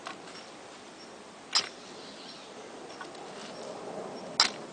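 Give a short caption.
Manual two-handled post-hole digger driven into soft soil.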